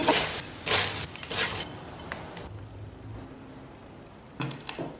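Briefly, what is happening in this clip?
Wet paper pulp poured into an electric skillet and stirred and scraped around with a spatula as it fries.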